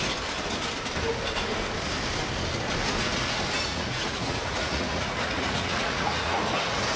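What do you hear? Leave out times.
Freight train of covered hopper cars rolling past close by: a steady, loud noise of steel wheels on rail, with repeated clicks as the wheels cross rail joints.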